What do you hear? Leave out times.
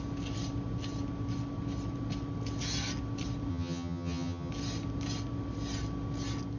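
Foam brush swishing Mod Podge onto a stainless steel tumbler.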